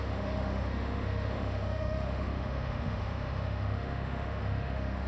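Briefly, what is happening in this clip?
Massey Ferguson 355 Turbo tractor's diesel engine running steadily under load as it pulls a disc plough through the soil.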